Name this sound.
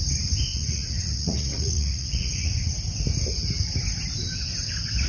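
insects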